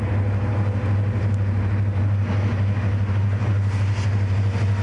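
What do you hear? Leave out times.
Southern Pacific diesel freight locomotives approaching and passing close, engines working with a steady deep drone.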